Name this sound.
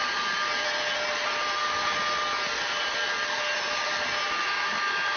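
heat gun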